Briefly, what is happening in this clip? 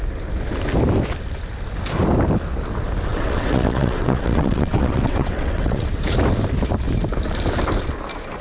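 Mountain bike descending a rough dirt singletrack: tyres crunching over dirt and rocks, with the bike rattling and knocking irregularly over the bumps, under a steady low rumble of wind noise.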